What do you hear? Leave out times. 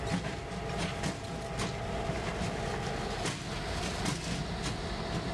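A pair of EMD diesel locomotives, a GP38-2 and a GP40-2, roll slowly past close by with their engines rumbling steadily and their wheels clicking over the rail joints.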